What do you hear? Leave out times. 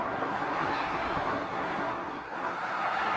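Passing road traffic of heavy lorries and cars: a continuous tyre-and-engine noise that swells and fades as each vehicle goes by, with a low engine drone heard now and then.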